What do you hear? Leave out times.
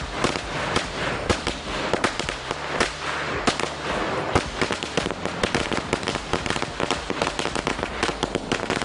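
A 5000-wala string of firecrackers (lari) going off.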